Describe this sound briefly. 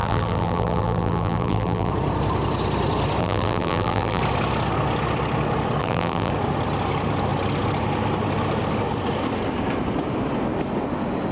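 A diesel-hauled passenger train approaching and passing.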